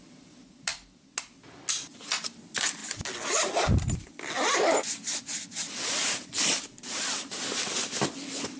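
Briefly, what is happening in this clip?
Close-up packing handling sounds: small plastic gadgets picked up and set down with sharp clicks and taps, fabric rustling as a towel is folded into a pouch, and rasping zipper pulls.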